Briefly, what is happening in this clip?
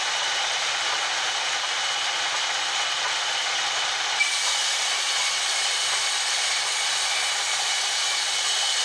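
Sawmill band saw running and cutting lengthwise through long timber planks fed by hand: a steady, loud sawing noise with a faint high whine.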